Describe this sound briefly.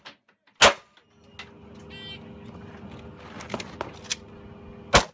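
Quick strings of pistol shots, dozens in all, fired in competition stages, with short pauses between strings and some hits ringing on steel plate targets.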